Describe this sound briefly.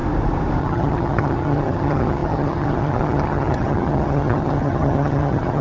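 The Bow Falls on the Bow River: the steady rushing of falling water, its noise sitting mostly low and staying even throughout.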